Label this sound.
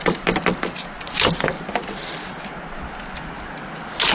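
ice cracking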